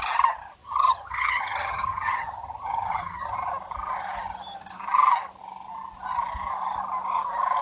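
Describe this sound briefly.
A large flock of sandhill cranes calling in flight, many overlapping calls merging into a continuous chorus.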